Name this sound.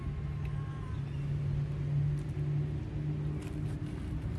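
crow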